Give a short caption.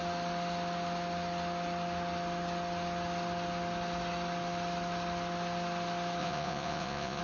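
Hydraulic power unit of a container tilter running.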